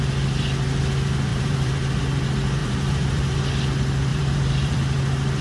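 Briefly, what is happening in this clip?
Helicopter in flight heard from inside the cabin: a loud, steady drone of engine and rotors with a strong low hum.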